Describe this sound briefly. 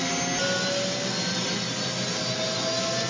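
Helicopter turbine engine spooling up, a steady whine rising slowly in pitch over a loud running hum.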